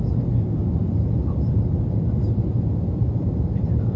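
Jet airliner cabin noise: the engines and rushing air make a steady, loud, low noise with no change in pitch.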